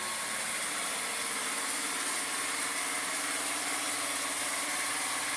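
Praga V3S truck's air-cooled Tatra inline-six diesel running steadily under load as the truck works through deep mud, a steady industrial-sounding engine note.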